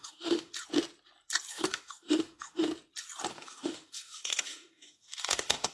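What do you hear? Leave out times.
Ice crunching between teeth: bites taken off a clear frozen block of ice.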